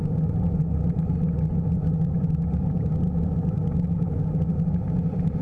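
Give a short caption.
Steady low rumble of wind and road vibration picked up by a camera riding on a moving bicycle.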